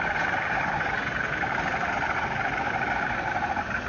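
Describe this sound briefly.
Engine sound of a sound-fitted OO gauge model diesel locomotive, playing steadily through its small onboard speaker with little bass.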